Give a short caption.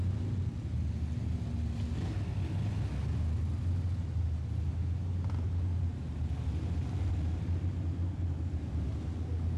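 Engines of lifted mud trucks on oversized tyres running as the trucks wade through deep muddy water, a deep steady rumble.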